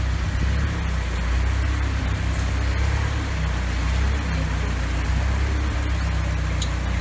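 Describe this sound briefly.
Long-tail boat engine running steadily at low speed, heard from aboard the boat.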